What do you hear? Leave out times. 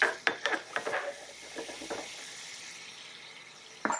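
Garlic and onion sizzling in a miniature stainless-steel wok, with a small wooden spatula stirring and tapping against the metal in many short clicks.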